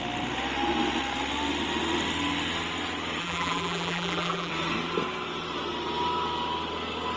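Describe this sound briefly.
Massey Ferguson 385 tractor's four-cylinder diesel engine running under load.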